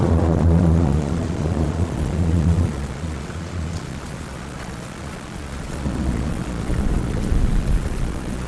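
Steady rain, with low rolling rumbles of thunder: one fading over the first few seconds and another swelling in past the middle.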